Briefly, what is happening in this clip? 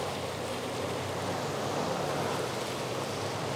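Motorboat engines running, over the rush of surf and wind on the microphone.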